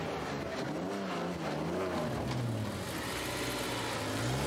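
Honda S2000's 2-litre VTEC four-cylinder engine being revved, the revs swinging up and down about three times.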